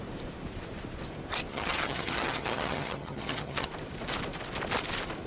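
Crackling and clicking handling noise on the microphone: irregular sharp clicks over a steady hiss, busiest about one and a half to two and a half seconds in.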